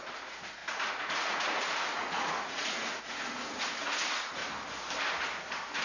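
Peel-and-stick wallpaper rustling as the strip is worked down the wall by hand, with its backing pulled away, in a series of several scraping swells.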